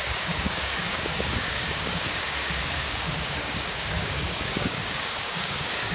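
Man-made waterfall pouring down sculpted rockwork close by: a steady rushing hiss of falling water, with an uneven low rumble underneath.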